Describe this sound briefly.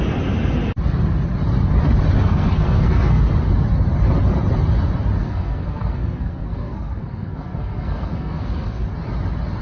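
Typhoon winds gusting hard, with heavy wind rumble buffeting the microphone, rising and falling in strength.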